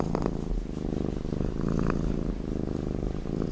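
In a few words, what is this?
cat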